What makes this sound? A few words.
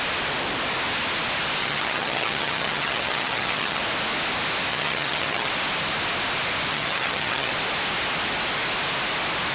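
wind noise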